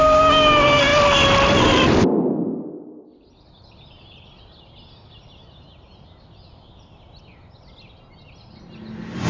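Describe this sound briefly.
Revving car-engine sound, its pitch rising and falling several times.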